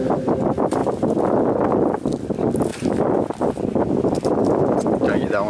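Footsteps and rustling through dry grass and leaf litter, a dense run of crunches and brushing sounds.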